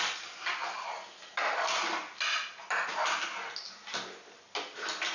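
Hard plastic toys, an action figure and a toy motorbike, clacking and knocking against each other and a wooden tabletop as they are handled: about seven irregular sharp clacks.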